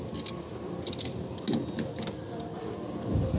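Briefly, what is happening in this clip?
Toy Mack truck cab rolling down a plastic playground slide.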